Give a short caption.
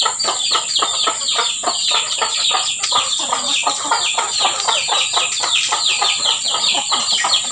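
Free-range village chickens, a kampung and bangkok cross, clucking in a quick, continuous run of short calls, over a steady high-pitched whine.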